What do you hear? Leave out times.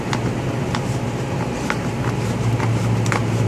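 Gear oil being hand-pumped into an outboard gearcase: faint, irregular clicks and taps of the pump over a steady low hum.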